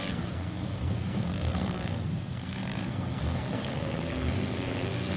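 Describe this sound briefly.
Several demolition derby street stock cars' engines revving hard at once, their pitches rising and falling over one another as the cars push and ram in the mud.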